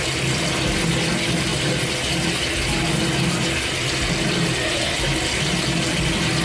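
Bathroom faucet running steadily into the sink.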